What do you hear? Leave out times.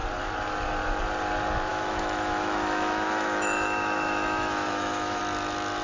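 Small engine of a backpack power sprayer running steadily at a nearly constant pitch while disinfectant is sprayed.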